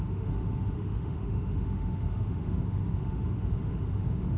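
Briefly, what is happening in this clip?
Inside an airliner cabin, the steady low rumble of a Boeing 757's jet engines, with a faint hum that dips a little in pitch and comes back up.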